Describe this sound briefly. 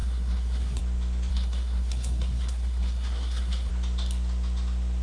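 Scattered faint computer mouse clicks in irregular bunches, over a steady low electrical hum.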